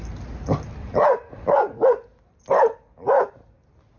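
Adolescent Belgian Malinois barking, five sharp barks in a little over two seconds, starting about a second in.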